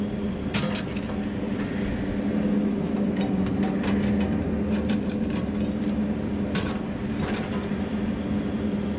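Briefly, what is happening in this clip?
2013 Case 580N backhoe loader's diesel engine running steadily under hydraulic load while the backhoe boom and bucket are worked.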